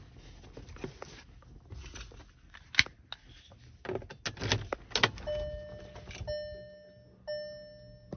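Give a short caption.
Keys jangling and handling clicks.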